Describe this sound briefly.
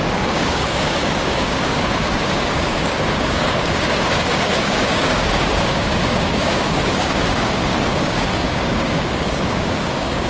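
Ocean surf.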